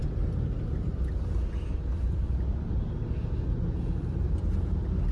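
Diesel car driving, heard from inside the cabin: a steady low rumble of engine and road noise.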